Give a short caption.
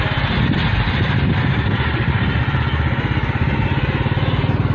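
Motorcycle engine running steadily with a fast pulsing beat while riding along a dirt track.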